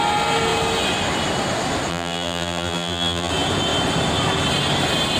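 Steady roar of a jet airliner on approach passing over, with a high whine, mixed with the low rumble of an express train approaching on the track.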